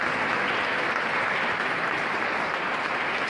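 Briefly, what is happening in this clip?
Audience applauding.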